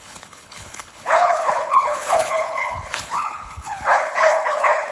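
Hunting dogs barking at a bear they have treed: high-pitched, overlapping barks and yelps that start about a second in and go on without a break.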